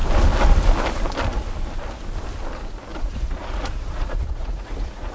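Wind buffeting the microphone: a low rumble, heaviest in the first second and a half, then easing. Faint clicks and rustles of hands handling food come through underneath.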